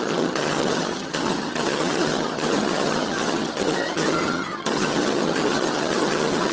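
Fireworks going off at close range: an irregular rapid string of sharp bangs, several a second, over a continuous crackling hiss of burning stars.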